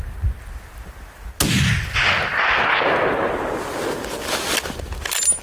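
Single rifle shot about one and a half seconds in, its report rolling and echoing off the surrounding mountains for a couple of seconds as it fades. Several sharp clicks follow near the end.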